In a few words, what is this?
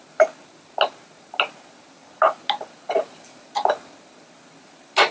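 stirring spatula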